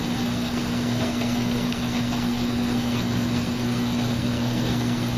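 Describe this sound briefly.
A steady low electrical hum with a faint hiss behind it.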